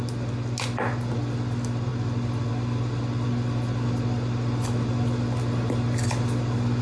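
A few light clinks of a spoon against a small glass jar as salt is scooped out, the loudest two about half a second in, over a steady low hum.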